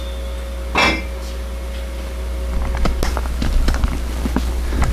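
Metal clinks and knocks of a dumbbell being handled at the end of a set of curls: one ringing clink about a second in, a sharp knock just after three seconds, then a run of small clicks and rattles, over a steady low hum.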